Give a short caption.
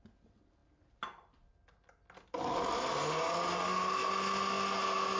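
Countertop glass-jar blender switched on after a click.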